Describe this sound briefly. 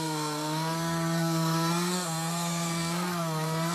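Chainsaw running at full throttle while cutting through wood.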